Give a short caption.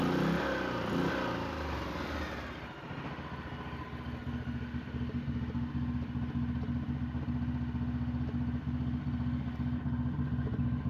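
ZS Power Pro Equip 620GB 20 hp engine running.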